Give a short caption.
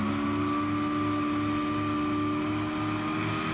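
Tractor engine working under load while driving a rear-mounted mulcher, a steady machine drone whose pitch sags and recovers several times as the mulcher bites into heavier growth.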